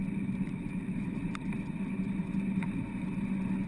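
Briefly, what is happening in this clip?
Steady rumbling of a dryland dog rig's wheels rolling over wet beach sand at running speed, with a few light ticks now and then.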